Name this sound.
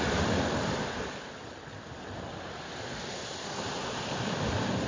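sea waves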